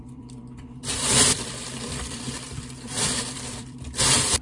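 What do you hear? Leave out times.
Plastic bag rustling and knocks as meat and bones go into an earthenware pot.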